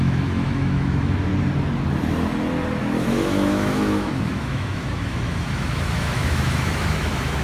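A motor vehicle engine running close by over a steady hiss of street traffic. Its pitch rises briefly from about two and a half seconds in, as it speeds up, then falls back.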